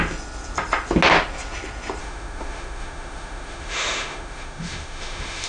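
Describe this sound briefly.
Plywood pieces knocking together as they are set in place on a cutting mat.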